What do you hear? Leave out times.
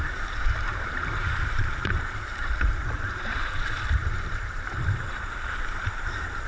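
River water rushing past an inflatable canoe as a steady hiss, with wind rumble on the microphone.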